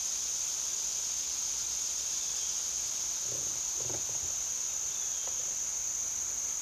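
Steady, high-pitched insect chorus: one shrill drone that does not break or change. A faint brief rustle comes about three and a half seconds in.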